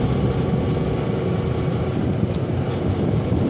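Motorcycle riding along at road speed: its engine running steadily under a dense rush of road and air noise.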